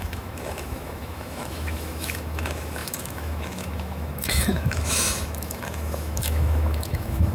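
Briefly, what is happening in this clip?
A person chewing food close to the microphone.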